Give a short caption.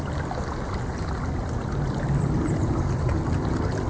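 Steady rush of running water, with faint crisp clicks of a beaver's teeth gnawing the bark off a green twig.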